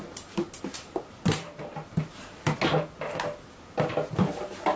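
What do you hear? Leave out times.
Irregular clicks and knocks as a dog's claws tap on a tiled floor and it tugs at the door of a small fridge to fetch a drink, with a few louder knocks from the fridge door.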